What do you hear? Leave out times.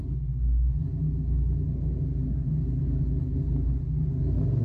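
Car engine revving hard under acceleration, its pitch climbing several times and dropping back between climbs, as at gear changes.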